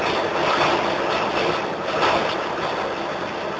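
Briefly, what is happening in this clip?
Electric arc welding: the arc crackling and sizzling steadily, with irregular sharper pops.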